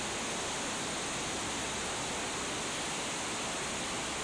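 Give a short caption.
Heavy rain pouring down on the station platform and its canopy roof, a loud, unbroken hiss.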